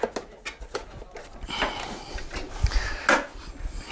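Clicks, rustling and clatter of a mobility scooter's plastic body shroud and parts being handled, with one sharp knock about three seconds in.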